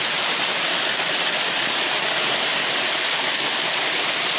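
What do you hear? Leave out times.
Small waterfall spilling in thin cascades over mossy rock.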